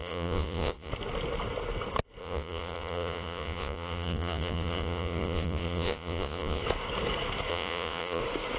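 Steady, loud ride noise from a mountain bike descending a snowy trail, picked up by a camera mounted on the bike: tyre rumble, rattling of the bike and wind on the microphone. It cuts out briefly three times.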